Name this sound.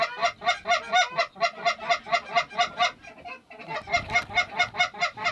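goose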